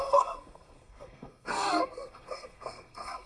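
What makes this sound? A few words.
laughter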